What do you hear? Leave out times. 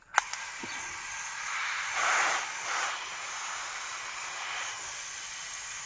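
A few faint clicks.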